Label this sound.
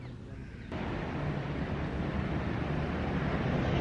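street traffic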